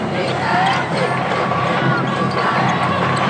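Basketball game sound on a hardwood court: a ball bouncing and sneakers squeaking in short chirps over steady crowd chatter in a large arena.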